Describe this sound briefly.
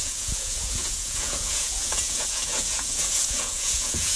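Wooden spoon stirring and scraping chopped vegetables across the bottom of a cast iron pot of dark roux, in many short strokes over a steady sizzle and hiss of steam.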